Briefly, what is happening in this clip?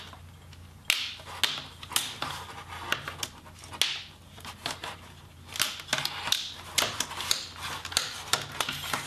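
Plastic front bezel of an Asus X550Z laptop's display assembly being pried off its back cover, its snap clips popping loose in a string of sharp plastic clicks.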